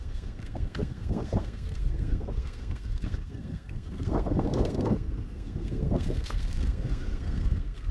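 Mountain bike descending a dirt singletrack: wind buffeting the camera microphone over tyre noise, with the bike rattling and knocking over bumps, thickest about halfway through.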